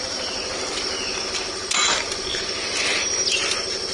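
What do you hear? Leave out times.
Steady high-pitched drone of insects.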